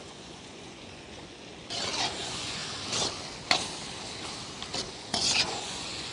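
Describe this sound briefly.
Onion-tomato spice masala sizzling in a black iron kadai while a steel ladle stirs it. It starts as a quieter steady sizzle.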